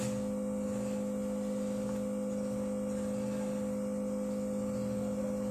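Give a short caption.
A steady electrical hum of a few low tones, with a few faint clicks from a plastic pry card worked around the edge of a phone's back panel.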